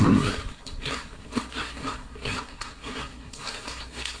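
People biting and chewing thin Walkers potato crisps, a run of sharp crunches one after another. A short closed-mouth "mm" right at the start.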